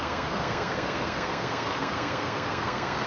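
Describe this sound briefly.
Steady rush of a small waterfall and creek cascades pouring over rock ledges.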